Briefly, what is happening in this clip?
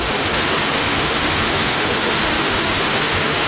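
Small garden waterfall cascading over rocks: water splashing and rushing in a steady, unbroken roar.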